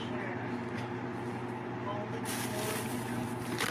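Steady low hum of kitchen room sound from a phone recording, with a high hiss coming in after about two and a half seconds. There is a sharp click at the start and another just before the end.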